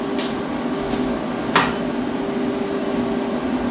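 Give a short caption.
A few sharp metal clinks as steel tubing is handled.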